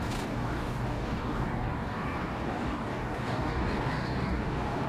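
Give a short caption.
Outdoor traffic ambience.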